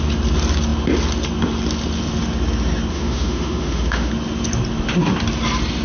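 Mashed potatoes being scraped out of a stainless steel bowl with a spatula and dropped into a pot: soft squishing, with a sharp tap about half a second in and a few lighter ticks of the spatula against the metal.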